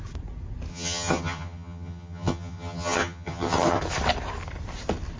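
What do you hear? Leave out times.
Small paperboard gift box and its packaging being opened and handled by hand, with tearing and crinkling.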